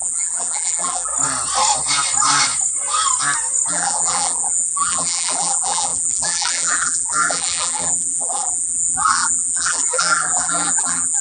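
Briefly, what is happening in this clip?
A flock of domestic geese honking at a person they are squaring up to, a sign of their aggressive mood. The calls start scattered.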